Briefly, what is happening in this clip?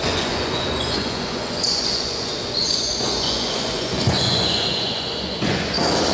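Futsal players' court shoes squeaking on the indoor sports floor in many short, high-pitched chirps, mixed with a few thuds of the ball being kicked, over the constant noise of a large hall.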